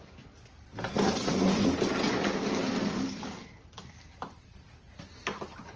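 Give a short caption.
Briggs & Stratton mower engine cranked with its recoil pull-start cord, turning over on compression but not firing. The cranking comes in separate noisy bursts.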